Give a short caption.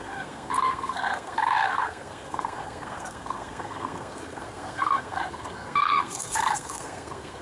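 Domestic fowl calling outdoors in a run of short, repeated calls.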